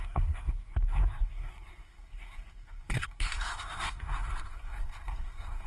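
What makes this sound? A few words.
wind noise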